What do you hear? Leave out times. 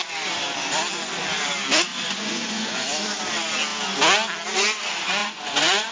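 Several 125 cc two-stroke motocross bikes racing on a dirt track, their engines revving up and down over one another as riders accelerate, shift and jump.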